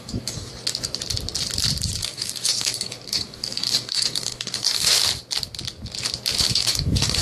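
Foil trading-card booster pack wrapper crinkling and crackling as it is handled and opened by hand, with no let-up.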